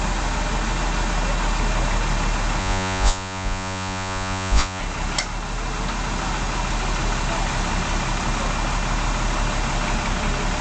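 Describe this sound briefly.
Diesel engines of a Sumitomo HA60C asphalt paver and a dump truck running steadily, with the truck's rear wheels backed against the paver's hopper.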